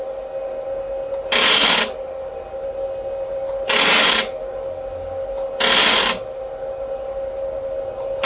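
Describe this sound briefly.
NEMA 17 stepper motor, run in full-step mode, jogging the CNC axis in short moves.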